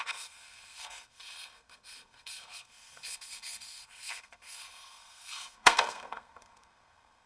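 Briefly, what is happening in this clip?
Felt-tip marker writing on paper in a run of short, irregular strokes.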